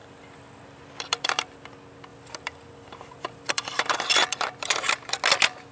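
Metal clicks and rattles of a DRD Tactical M762 takedown rifle's barrel-and-handguard assembly being fitted back into its receiver: a few light clicks, then a denser clatter of metal on metal from a little under three and a half seconds in.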